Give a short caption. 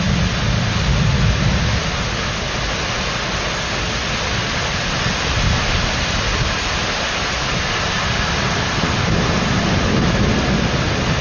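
Thunderstorm: rain falls steadily while thunder rolls low in several long swells.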